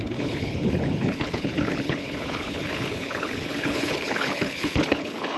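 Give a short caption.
Mountain bike riding over rocky sandstone trail: the bike and tyres rattle over the rock while the rear hub's freehub ratchets steadily during coasting.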